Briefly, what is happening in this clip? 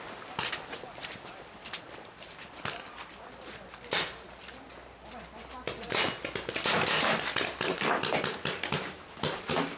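Paintball markers firing: repeated sharp pops, singly and in quick runs, mixed with players shouting.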